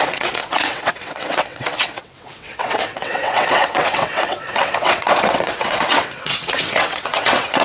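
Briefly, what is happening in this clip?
Rapid, irregular cracking and snapping of an LG Flatron LCD monitor's screen layers as the cut edges are levered and knocked away by hand and with a hammer.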